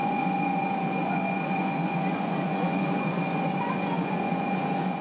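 Station platform sound around a 500 series Shinkansen: a steady high-pitched tone held unchanging over a low hum and background murmur.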